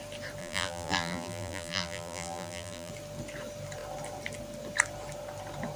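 A cat eating wet Kitekat food from a plate, very faintly: soft chewing with a few scattered small clicks, the sharpest about four and a half seconds in. A faint steady hum runs underneath.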